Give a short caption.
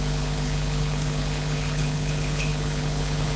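Steady low electrical hum with faint hiss: the room tone and noise floor of the recording, with no other sound.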